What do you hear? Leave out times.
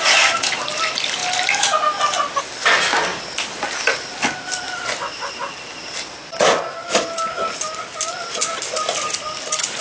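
Wet, sticky squelching and crackling of ripe palmyra palm fruit pulp being pulled from its fibres and rubbed by hand against a perforated steel colander, with sharp clicks.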